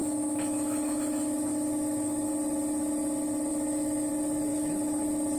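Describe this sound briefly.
Electric potter's wheel motor humming steadily as it turns a stoneware jug, one even, unchanging tone.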